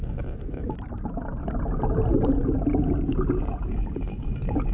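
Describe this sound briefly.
MirrOlure C-Eyes topwater plug walked across the water surface, heard from underwater: a steady sloshing, gurgling wash of water with only faint, scattered ticks from the bait. The lure is judged too quiet.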